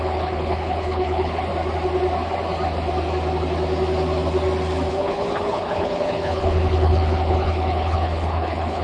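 Compact excavator running while it digs: a steady low engine hum under higher wavering tones. The low hum drops away for about a second around five seconds in, then comes back.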